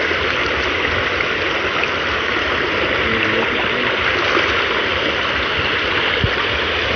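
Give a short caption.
Creek water rushing steadily through a gap in a brushwood-and-net fishing barrier, with a few brief clicks now and then.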